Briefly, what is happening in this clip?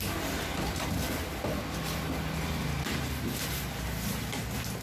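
Cardboard shipping box being handled and opened by hand, its flaps pulled open and folded back. Scattered knocks and rustles of cardboard.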